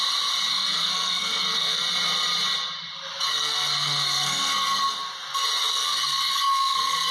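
Electric power tool running with a steady high whine, easing off briefly about three seconds in.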